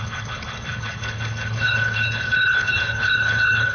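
LGB #2017 G-scale model steam locomotive running along garden track with a steady low hum, then about two seconds in a whistle sounding in a run of short blasts.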